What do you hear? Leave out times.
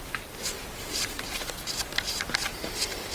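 Scattered light clicks and scrapes of hands handling a plastic suction hose and the priming cap of a small electric surface water pump, in an irregular patter.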